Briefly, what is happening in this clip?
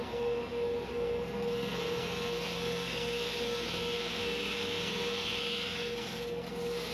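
Woodworking power tool running with a steady hum.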